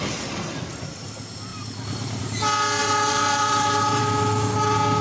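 The rumble of a passing passenger train fades away at the start. Then comes the low steady drone of an approaching diesel locomotive, and a little before halfway its horn sounds one long blast of several tones at once, held about three seconds.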